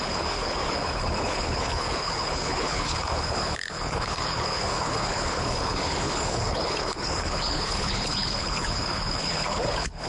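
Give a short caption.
A swollen stream rushing steadily, its water running high and strong, with a few brief clicks.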